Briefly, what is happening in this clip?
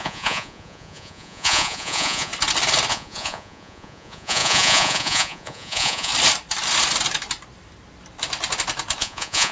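Carriage of a Bond hand knitting machine pushed back and forth across the needle bed, knitting rows.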